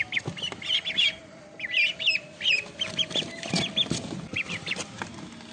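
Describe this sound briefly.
A group of domestic ducklings peeping: rapid runs of short, high calls with brief pauses between runs.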